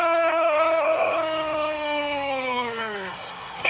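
Arena goal horn sounding one long, steady note over a cheering crowd, signalling a goal. About three seconds in its pitch sags as it winds down.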